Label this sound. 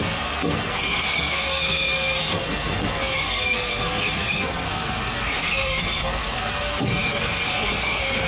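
power tool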